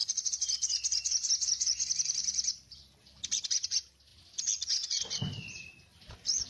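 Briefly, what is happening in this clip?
Caged sogon songbird singing hard.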